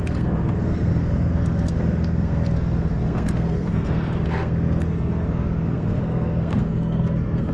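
Steady low hum of a bass boat's bow-mounted electric trolling motor running, with light water noise and a few faint clicks.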